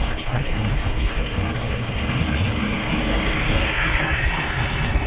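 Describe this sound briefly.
Passenger train rolling past at low speed, behind a 2-8-2 steam locomotive and an FA-7 diesel unit.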